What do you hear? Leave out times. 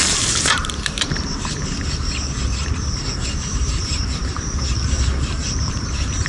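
A spinning rod cast with a Lucana Komodo spinning reel.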